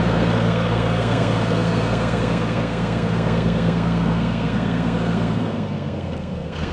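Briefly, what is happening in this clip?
Iseki T625H 4WD tractor's diesel engine running steadily as the tractor is driven.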